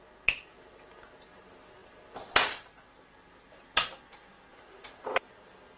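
Four sharp clicks and snaps from fingers working a small metal wire terminal on a speaker lead. The third, about two and a half seconds in, is slightly longer and the loudest.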